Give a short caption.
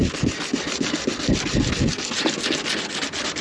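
Wet-sanding an oxidised plastic headlight lens with a numbered abrasive sanding pad: a continuous scratchy rubbing, with a few short low thumps along the way. The sanding is taking off the yellowed surface layer, which washes off as yellow water until the lens comes clear.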